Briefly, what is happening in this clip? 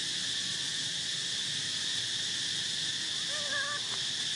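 Steady, high-pitched drone of an insect chorus.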